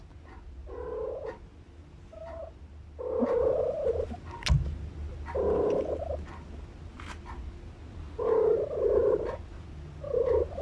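Domestic cat yowling in a series of about five low, drawn-out calls, each lasting under a second, the calling of cats at mating time. One sharp knock comes about halfway through.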